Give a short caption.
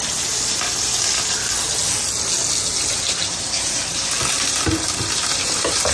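Tap water running steadily into a pot as it is washed, with a few small clicks and brief squeaks of the pot being handled.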